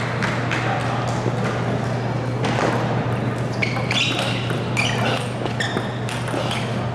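Table tennis ball clicking off rackets and bouncing on the table in a rally, over the murmur of spectators in a large hall.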